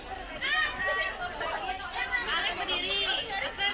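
Chatter of many overlapping voices, mostly young children's high voices, talking and calling out at once.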